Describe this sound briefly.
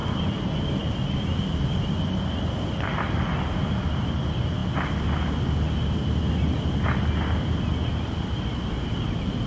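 Outdoor evening ambience: a steady high-pitched chorus, like distant frogs or insects, over a low rumble.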